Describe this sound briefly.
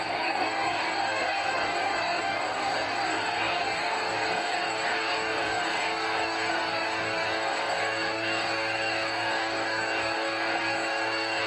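Brushless electric motor of an X-UAV Talon model plane, a 3648 KV1200 outrunner turning a 9x6 pusher propeller, running at steady cruise throttle. It makes a continuous whine of several steady tones over a rush of air.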